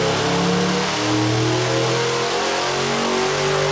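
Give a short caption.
Twin-turbocharged 6.2-litre Chevrolet LS V8 with NRE Gen 2 60 mm mirror-image turbos on an engine dyno making a wide-open-throttle pull.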